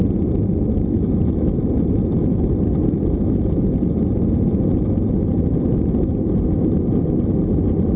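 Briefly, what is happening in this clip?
Steady low rumble heard inside the cabin of an Airbus A320-232 as it taxis, its IAE V2500 turbofan engines at taxi power.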